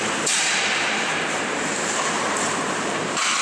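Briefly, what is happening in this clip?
Loud, steady noise of ice hockey play in an echoing indoor rink, from skates on the ice and sticks and puck, with a few abrupt shifts in its tone.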